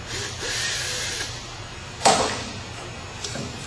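Hands working a clamp and duct fitting onto a steel shot blast machine: rustling and scraping handling noise, then one sharp knock a little over two seconds in, the loudest sound, followed by a few small clicks. A steady low shop hum runs underneath.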